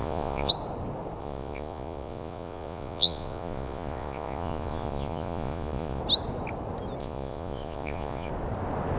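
A bird gives three short, sharp, downslurred calls a few seconds apart, with fainter chirps from other birds, over a steady rush of wind.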